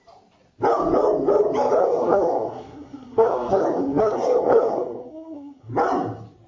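Shelter dogs barking in the kennels, loud and sustained, starting about a second in and easing briefly about five seconds in before picking up again.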